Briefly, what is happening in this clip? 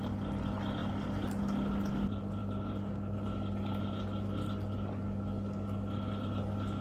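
Vintage Hoover 0307 washing machine running: the pulsator's electric motor gives a steady hum while it churns the soapy water in the tub.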